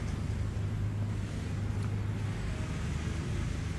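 A steady deep rumble with a faint even hiss over it.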